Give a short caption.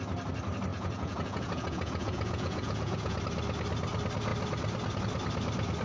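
Small wooden fishing boat's inboard engine running steadily with a low, continuous hum.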